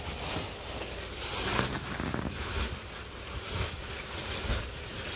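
Rummaging through a plastic bag of clothes: irregular rustling and handling noises over a steady low rumble, with a sharper knock near the end.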